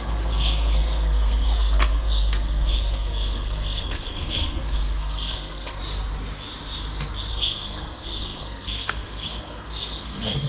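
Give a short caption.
Crickets chirping in a steady, evenly repeated pattern over a continuous high trill.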